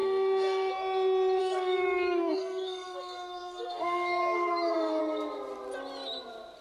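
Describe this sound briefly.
A pack of wolves howling in chorus: several long howls at different pitches overlap, some held steady and some sliding down.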